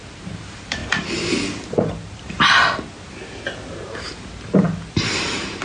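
A person slurping and gulping melted ice slush straight from a plastic container, in several short noisy slurps about a second apart, the loudest just before the middle. A sharp click about half a second in.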